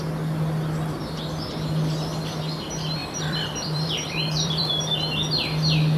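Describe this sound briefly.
Small birds chirping and singing on and off over a faint background hiss.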